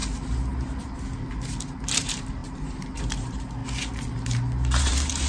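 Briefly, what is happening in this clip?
Plastic bench scraper scraping and cutting crumbly scone dough on crinkling parchment paper, with gloved hands pressing the dough, as the dough is cut and stacked to build flaky layers.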